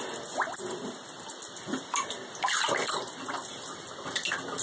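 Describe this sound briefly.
An otter swimming in bathtub water, making irregular small splashes and sloshes.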